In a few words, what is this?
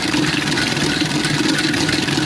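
stand mixer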